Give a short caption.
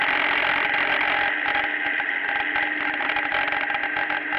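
Motorcycle engine running at steady revs under heavy wind and road rush on a bike-mounted camera, with a few held tones.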